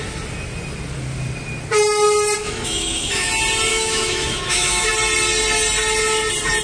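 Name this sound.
vehicle horn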